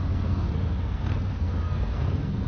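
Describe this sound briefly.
Several large cruiser motorcycles running at walking pace together, a steady low engine rumble, with faint crowd chatter.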